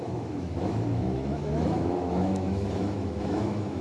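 Car engine revving, its pitch rising and falling.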